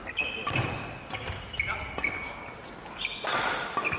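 Badminton doubles rally: rackets hitting the shuttlecock several times, with short high squeaks of players' shoes on the court floor in between.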